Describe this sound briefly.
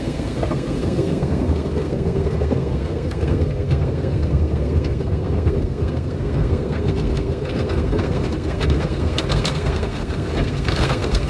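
Automatic cloth car wash heard from inside the car: cloth brushes scrubbing and slapping over the body and windows while water spray pelts the glass. It starts suddenly and stays loud and steady, like heavy rain on the roof.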